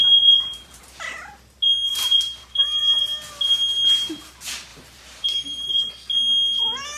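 Smoke detector sounding its alarm: a high steady beep repeated in groups with short pauses between them. A cat meows loudly over it, about two and a half seconds in and again near the end.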